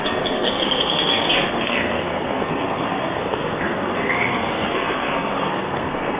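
Small forest songbirds calling over a steady background hiss: a quick run of high chirps in the first two seconds, then one short whistled note about four seconds in.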